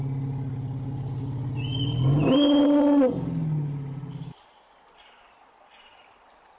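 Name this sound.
elephant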